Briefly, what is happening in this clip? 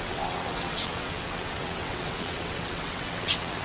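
Insects shrilling steadily on one thin, high, unbroken note over a faint outdoor background hiss.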